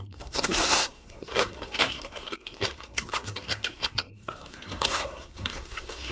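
Close-miked crunchy, wet chewing of a big mouthful of napa cabbage kimchi, with irregular crunches throughout and the loudest burst about half a second in.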